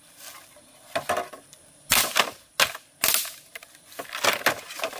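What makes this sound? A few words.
knocks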